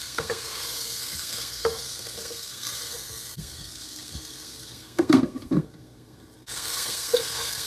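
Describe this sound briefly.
Diced lamb and onions sizzling in an electric skillet while a wooden spoon stirs and knocks against the pan.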